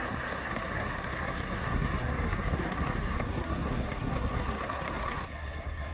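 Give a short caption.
Scania S580's V8 diesel idling steadily.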